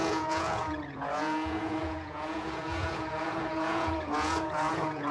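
Drift car spinning donuts: the engine is held at high revs as one steady, slightly wavering high note, over the hiss and squeal of spinning tyres.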